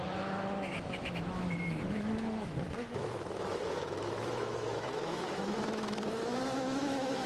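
Rally cars on a gravel stage, engines revving up and down through gear changes. The first is a Škoda Fabia rally car. After a break about two and a half seconds in, a second car revs with its pitch climbing, then drops off briefly near the end.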